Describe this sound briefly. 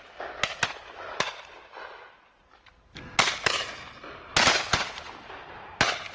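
Shotgun shots from a line of guns firing at driven game birds: about a dozen reports at varying distances, several in quick doubles, each with a short echo.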